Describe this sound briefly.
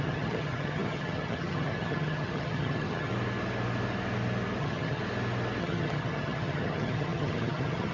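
Steady low hum of a rolled-ice-cream pan machine's refrigeration compressor.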